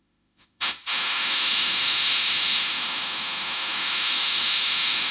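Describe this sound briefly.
Airbrush spraying paint in a light coat on the rim of lure eyes: a series of short hissing spurts.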